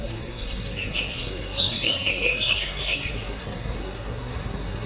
R4 00319-3 FR DawnChorus
Spring dawn chorus in Nice city (3rd file).
I made this recording during a warm spring morning at about 6:45AM (just after sunrise), from the 4th floor of a building located in Nice (South-East of France).
One can hear birds chirping, doves warbling and flying, some cars passing by slowly from time to time, and a happy dog at 4’21’’.
Recorded in April 2022 with a Centrance MixerFace R4R and Rode NT5 MP + NT45O capsules in AB position (about 30cm).
Fade in/out applied in Audacity.
barking, birdsong, blackbird, cars, chirping, great-tit, spring, town, tweet